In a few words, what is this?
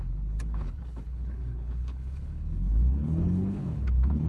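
car engine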